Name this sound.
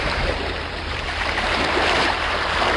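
ocean waves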